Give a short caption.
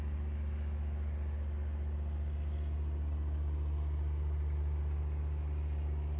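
A steady, low mechanical hum, like a motor or engine running, unchanging throughout.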